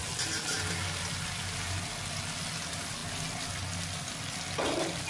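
Potato and cauliflower pieces sizzling steadily in hot oil and tempering in a kadhai. A metal spatula clicks against the pan just under half a second in and scrapes once about four and a half seconds in.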